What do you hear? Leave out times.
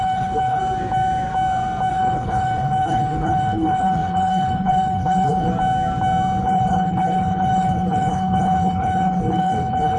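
Railway level-crossing warning bell ringing on one steady high tone in an even, repeating pulse.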